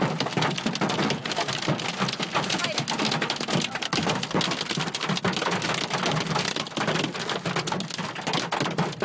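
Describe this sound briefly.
Large hailstones hitting a car's roof and windshield, heard from inside the cabin: a dense, unbroken clatter of impacts. The hail is big enough to crack the windshield.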